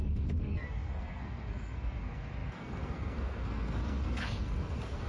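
Low road rumble of a moving car heard from inside the cabin, fading within the first second. After a cut, steady outdoor street hiss with a few short scuffs of footsteps on wet concrete.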